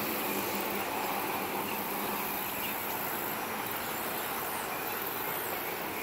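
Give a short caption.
Steady bayou ambience: insects chirring, with a few faint, short, high chirps.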